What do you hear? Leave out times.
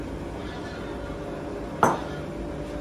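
Clinks from tea service: a metal Turkish double teapot and glasses being handled.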